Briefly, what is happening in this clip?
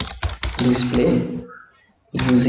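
Typing on a computer keyboard: a quick run of keystrokes.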